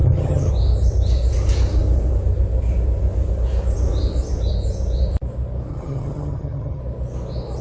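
A small songbird singing three short phrases of high notes that step down in pitch, over a steady low hum.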